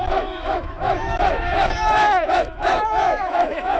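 A men's lacrosse team yelling and shouting together in a huddle, many raised male voices overlapping in a continuous hype-up roar.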